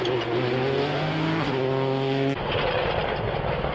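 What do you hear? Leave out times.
Rally1 rally cars' turbocharged engines at racing speed, pitch climbing and dropping repeatedly through gear changes and braking. Several cars pass one after another.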